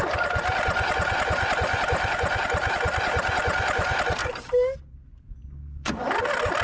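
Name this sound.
mower engine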